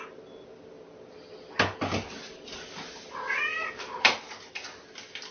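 A cat meowing once, a short call that rises and falls, about three seconds in. Several sharp knocks and clunks sound around it, the loudest just after the meow.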